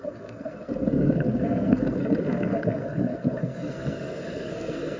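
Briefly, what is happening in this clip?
Scuba diver breathing through a regulator, heard underwater.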